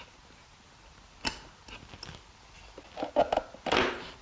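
Scattered light clicks and knocks from hand reassembly of a Rehau Re.Guard shut-off valve, the loudest a sharp click about four seconds in as the white plastic cover is pressed down onto the valve body.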